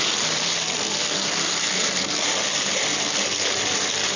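Thin plastic food-handling gloves crinkling and rustling without a break as gloved hands rub marinade over a raw whole chicken and push lemongrass into its cavity.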